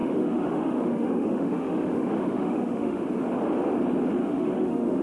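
Steady industrial roar of a steel mill as molten steel pours from a furnace, loud and even throughout.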